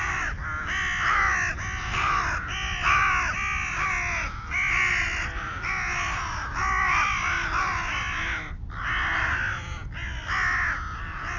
Green Ln, Malton, UK - A gathering of rooks and crows ...
A gathering of rooks and crows ... open lavalier mics clipped to sandwich box ... on the edge of a ploughed field ...
16 October, 07:30